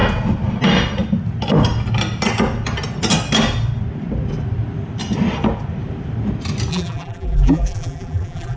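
Steel subframe brace and sway bar brackets clinking and knocking against loose bolts and the wooden workbench as they are handled and the nuts are started by hand. Sharp clinks come thick and fast at first, then give way to softer handling noise.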